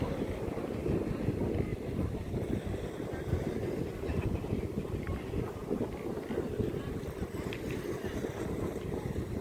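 Wind buffeting the microphone: a steady, gusting low rumble.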